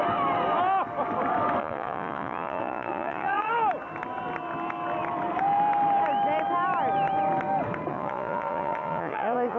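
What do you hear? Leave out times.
Football crowd in the stands, many voices overlapping in shouts and cheers.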